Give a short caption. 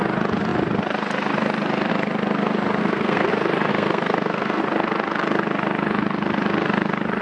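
Eurocopter EC145 air-ambulance helicopter running on the helipad, turbines whining and main rotor turning with a steady low hum.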